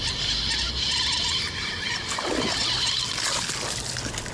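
A hooked fish is reeled in to the bank on a spinning rod and splashes and thrashes at the water's surface in the shallows. The loudest splash comes a little past the middle.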